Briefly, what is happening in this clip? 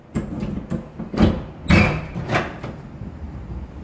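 A string of clunks and knocks as a door is handled and opened.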